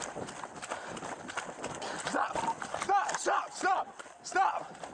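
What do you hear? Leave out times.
Running footsteps pounding along with the jostle of gear on a body-worn police camera during a foot chase, mixed with voice-like sounds.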